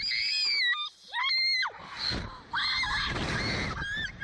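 A young woman screaming on a slingshot ride: about four short, high-pitched screams, each rising and falling, with wind rushing over the microphone between them.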